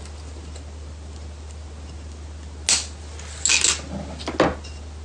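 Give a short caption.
Scissors snipping through a strand of bead chain trim.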